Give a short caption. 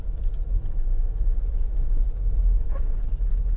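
Steady low rumble of a vehicle driving along a rough road.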